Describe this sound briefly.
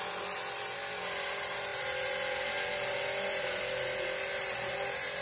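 Honsu electric coconut grater running steadily, its motor-driven toothed drum shredding coconut flesh pressed against it by hand.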